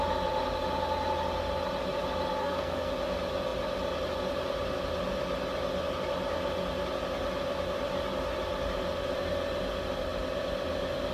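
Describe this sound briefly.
CNC milling machine spindle running at 1000 rpm with an end mill feeding through machinist wax: a steady machine whine made of several tones.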